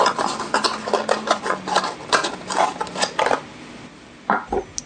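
Handling noise from unboxing packaging: a quick run of light clicks and rustles for about three and a half seconds, then quiet with a couple of small taps near the end.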